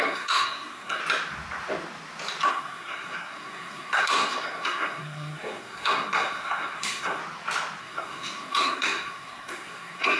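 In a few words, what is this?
hand tools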